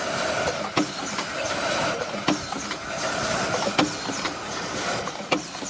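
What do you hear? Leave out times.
Calippo paper tube cup forming machine running at production speed.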